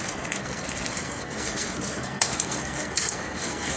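Hands pressing and smoothing baking paper into a round metal cake tin: paper rustling and skin rubbing against the metal in uneven strokes, with a few sharper scrapes.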